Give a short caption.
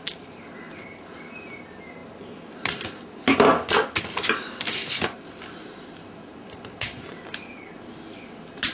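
Sharp clicks and taps from handling a small circuit board up close and working a ceramic capacitor's wire leads through it, coming in scattered clusters of a few clicks.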